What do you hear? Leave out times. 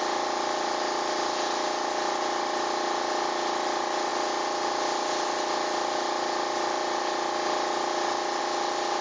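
Air-fed gravity-feed spray gun hissing steadily as it sprays paint onto the model's fuselage.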